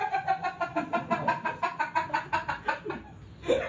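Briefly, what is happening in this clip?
Men laughing.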